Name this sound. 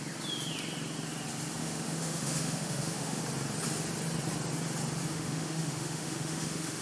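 ambient noise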